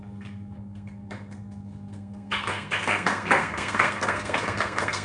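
A small audience applauding, starting suddenly about two and a half seconds in. Before that there is only a steady low hum.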